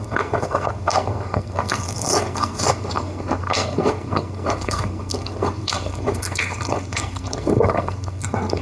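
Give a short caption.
Close-up mukbang eating sounds: chewing and crunching a mouthful of rice with crisp fried strands and mutton curry, many small crunches and wet mouth clicks.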